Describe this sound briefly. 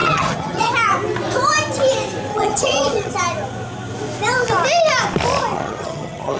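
Young children talking and chattering excitedly close to the microphone, over a faint steady low hum.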